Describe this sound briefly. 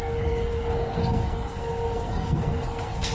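Cabin noise of a 700 series Shinkansen at speed: a steady low rumble of wheels on rail, with a constant hum over it.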